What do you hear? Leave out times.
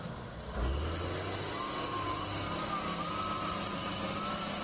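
Lonking CDM833N wheel loader's diesel engine running under load, its engine note rising and falling several times as it drives and lifts the bucket to dump sand into a dump truck.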